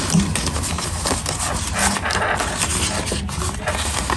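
Paper banknotes rustling as a stack of bills is counted out by hand: a run of soft, quick flicks of paper.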